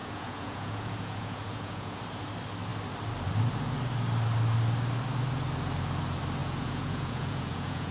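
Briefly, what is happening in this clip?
Garden crickets chirping.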